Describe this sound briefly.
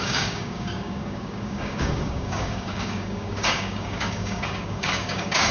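Footsteps on a hard floor.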